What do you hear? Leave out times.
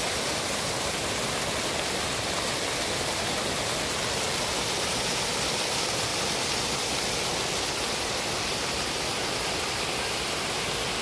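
Rows of arching fountain jets splashing steadily into a shallow pool: a continuous, even rush of falling water.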